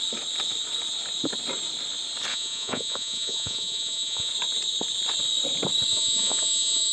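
Steady high-pitched drone of an insect chorus, with scattered light clicks and rustles as a bundle of cut leafy plants is handled and carried.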